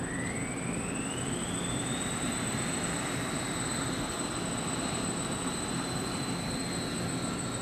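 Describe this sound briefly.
Electric motors and propellers of a small 3D-printed quadcopter drone spinning up for takeoff.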